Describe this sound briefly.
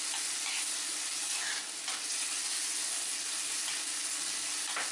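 Peeled shrimp sizzling and bubbling in thick tomato sauce in a metal frying pan as it is stirred, with a few short scrapes of the spoon against the pan. The shrimp are cooking through in the sauce.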